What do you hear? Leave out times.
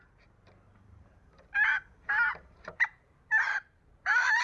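Female green junglefowl calling, the hen's call used to lure cocks: about eight short calls in three uneven groups.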